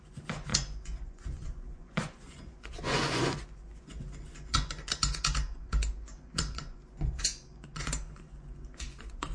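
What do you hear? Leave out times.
Hands fitting a hose onto a diesel night heater: irregular small clicks and knocks of the parts being handled.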